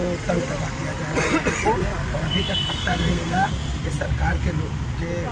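A man talking, over a steady low background rumble, with a short high beep about two and a half seconds in.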